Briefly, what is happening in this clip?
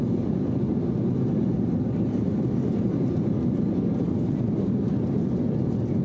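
Steady cabin noise of an Embraer 195 in flight, heard inside the cabin: a constant low rumble of the jet engines and airflow over the fuselage, without change in level.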